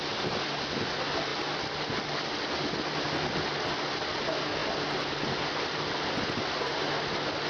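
Steady rushing noise of wind and water from a river tour boat under way, with a faint steady low engine hum underneath.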